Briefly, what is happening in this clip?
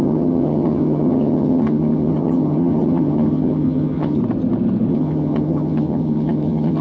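ASW 27 glider rolling out along the runway on its wheel: a steady rumble and rattle carried through the fuselage, with small ticks throughout.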